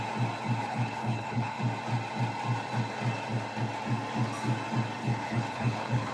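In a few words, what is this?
drum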